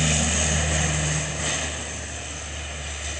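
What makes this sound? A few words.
turboprop airplane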